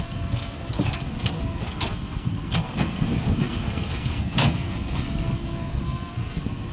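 JCB 3DX backhoe loader's diesel engine running under load as the backhoe digs and loads soil, with a faint steady whine over the engine. Several sharp knocks and scrapes cut through, the loudest a little past four seconds in.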